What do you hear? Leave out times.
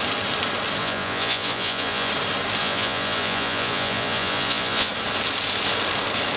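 Strips of scallop mantle (himo) sizzling in oil in a frying pan: a steady frying hiss with scattered small crackles.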